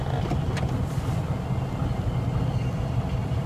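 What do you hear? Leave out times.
Steady low rumble inside a car's cabin.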